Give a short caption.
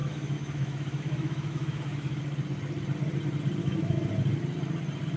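An engine running steadily at idle.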